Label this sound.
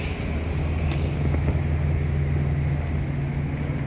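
bus engine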